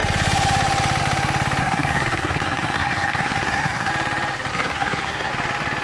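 A vehicle engine idling with a steady, rapid chug.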